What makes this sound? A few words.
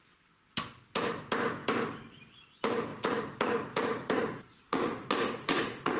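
hammer and nails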